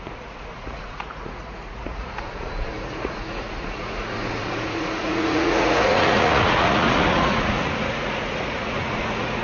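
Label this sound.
truck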